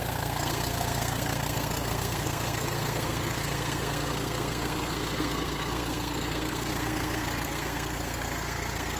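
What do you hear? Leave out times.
Minneapolis-Moline GTA vintage tractor's four-cylinder engine idling steadily.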